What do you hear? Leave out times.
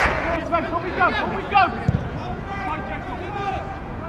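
Pitch-side sound of a football match: players shouting and calling.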